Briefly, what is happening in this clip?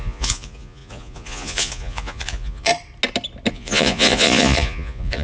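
Wires and metal tools being handled in a sheet-metal electrical disconnect box while ground wires are terminated: many small clicks and rattles.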